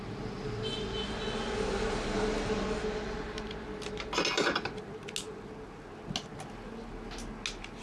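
Sharp plastic clicks and taps from handling an opened BlackBerry: its SIM card being pushed into the slot and its battery being picked up. A quick cluster of clicks comes about four seconds in, then single clicks. Behind them a background rush swells and fades over the first half.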